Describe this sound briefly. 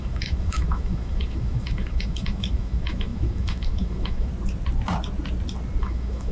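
Woodworm larvae gnawing inside a wooden beam, picked up by a microphone fixed to the wood: irregular dry clicks and ticks.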